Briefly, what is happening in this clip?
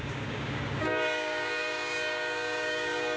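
Freight train led by a GE B23-7 diesel locomotive approaching, its diesel engines running with a steady low drone.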